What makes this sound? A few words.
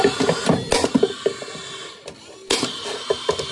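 brad nailer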